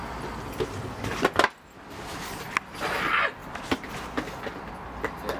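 Knocks and clicks of a door and footsteps, with handheld camera rustle, as people come in from the street; the outdoor background drops away sharply about one and a half seconds in.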